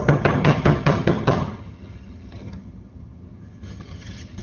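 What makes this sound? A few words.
plastic tub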